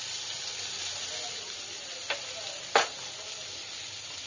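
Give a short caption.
A metal ladle scooping cooked cauliflower fry out of a kadai, knocking against the pan and plate in three sharp clicks.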